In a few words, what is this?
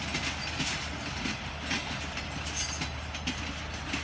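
train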